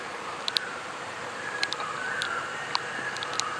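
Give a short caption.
Steady rain, with scattered heavy drops landing in sharp taps.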